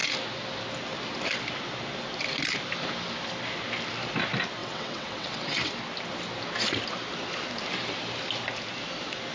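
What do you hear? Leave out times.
Fillet knife cutting into a blackfin tuna along its backbone: short crunching and scraping sounds at irregular intervals, about a dozen, as the blade works through flesh and over bone.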